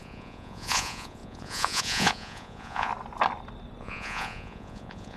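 Knife cutting through raw onion: a series of separate cuts at uneven spacing, about one a second.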